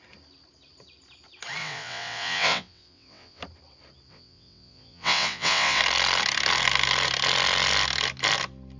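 Cordless power driver running screws into pressure-treated lumber of a stair stringer: a short burst about one and a half seconds in, then a longer run of about three seconds from about four and a half seconds in, with a steady low hum underneath in the second half.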